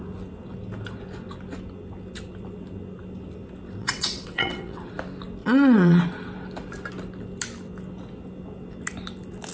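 A woman chewing a buffalo chicken wing close to the microphone: scattered soft wet smacks and clicks of the mouth, with one brief hummed "mmm" about six seconds in.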